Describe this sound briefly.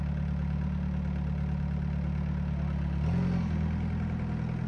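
LM Trac 385 tool carrier's engine running at a steady idle.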